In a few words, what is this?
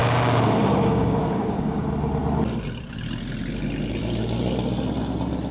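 car engine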